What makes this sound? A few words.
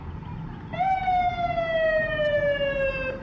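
siren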